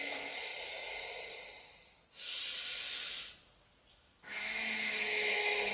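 A person breathing close to the microphone while holding a deep forward fold: a long, softer breath, then a short, loud, hissing breath about two and a half seconds in, then another long breath from about four and a half seconds in.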